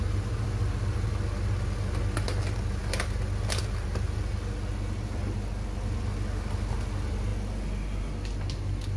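Sharp clicks of a snap-on lid being pressed onto a plastic takeaway-style food container, over a steady low machine hum. A couple of louder knocks come near the end as the container goes into the fridge.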